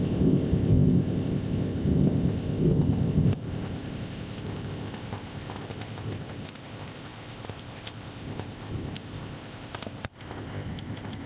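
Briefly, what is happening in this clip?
Thunder rolling in a long, low rumble over steady rain.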